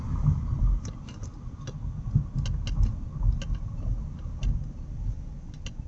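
Low road rumble inside a moving car, with scattered, irregular light clicks and ticks.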